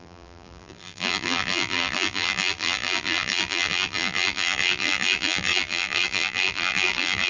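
Hand saw cutting through wood in quick, even back-and-forth strokes, about three a second, starting about a second in and stopping at the end.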